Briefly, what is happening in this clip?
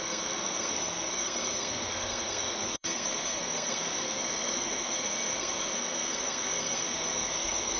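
Steady night-time outdoor background: a constant hiss with thin, high, steady tones, and no thunder from the distant lightning.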